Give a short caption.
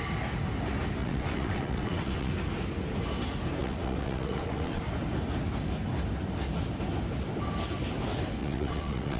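R68 New York City subway train running alongside the platform: a steady loud rumble of steel wheels on rail with clickety-clack from the rail joints, and brief high wheel squeals now and then.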